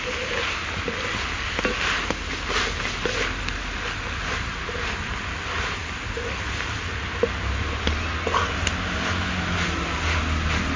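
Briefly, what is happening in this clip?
Drumstick leaves and grated coconut sizzling in a metal kadai, stirred and turned with a wooden spatula that scrapes and clicks against the pan now and then.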